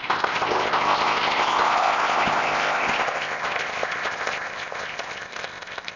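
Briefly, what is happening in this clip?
Audience applauding.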